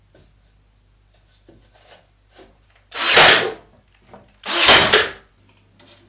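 Ryobi cordless brad nailer firing twice, about a second and a half apart, each shot a short whirr-and-thunk lasting about half a second, driving nails through laminate cladding boards into the timber frame.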